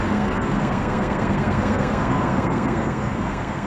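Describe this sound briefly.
Road traffic passing on the bridge overhead.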